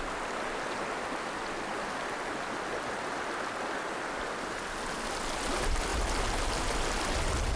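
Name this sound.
creek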